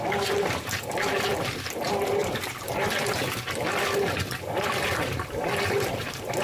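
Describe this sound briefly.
Whirlpool Cabrio top-load washer agitating a load on its deep-water setting.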